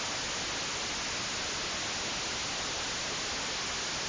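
Loud, steady hiss like static or white noise, unchanging throughout.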